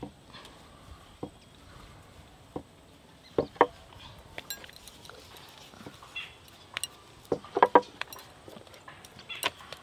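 Scattered light clicks and clinks as hands work dough balls over a steel plate, with bangles knocking against each other and the plate. The loudest clicks come in small clusters about halfway through and again later.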